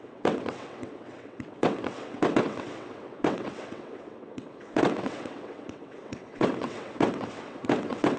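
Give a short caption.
Aerial fireworks shells bursting in quick succession in a finale barrage.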